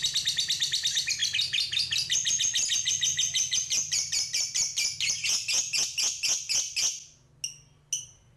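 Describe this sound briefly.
Lovebird calling.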